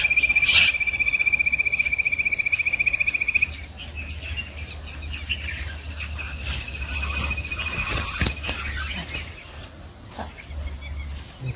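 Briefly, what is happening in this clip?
Insects trilling in a field.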